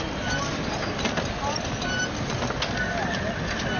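A large group of cyclists riding together: a steady rolling rumble with the chatter and calls of many riders mixed in, and scattered short high chirps and ticks from the bikes.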